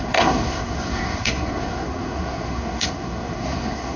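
Pen knocking against a wooden desk while writing: four sharp clicks at uneven gaps, two close together at the start, the second of them the loudest.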